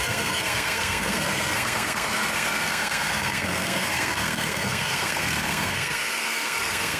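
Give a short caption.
Electric hand mixer running steadily, its beaters whipping a thin liquid batter of eggs, oil and buttermilk in a bowl.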